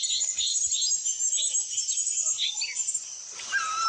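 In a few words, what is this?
birds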